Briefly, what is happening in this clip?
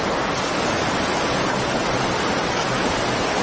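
Tsunami floodwater rushing inland: a steady, loud rush of moving water.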